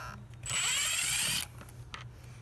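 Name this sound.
impact driver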